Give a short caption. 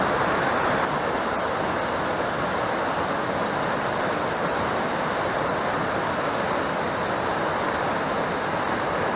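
Whitewater mountain stream rushing steadily over boulders.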